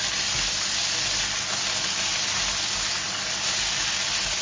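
Spinach stems and fish balls sizzling steadily in a non-stick pan while being stirred with a silicone spatula.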